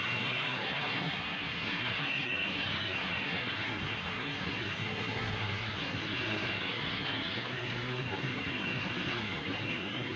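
Steady city street traffic: jeepneys and cars driving past close by, a continuous low engine rumble with tyre noise.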